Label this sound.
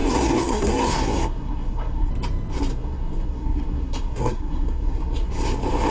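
noodle slurping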